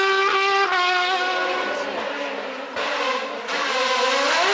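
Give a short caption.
Formula-style single-seater race car engine at full throttle.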